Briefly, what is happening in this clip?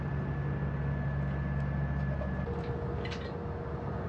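Heavy truck's diesel engine running steadily, a low rumble with a hum that shifts pitch a couple of times.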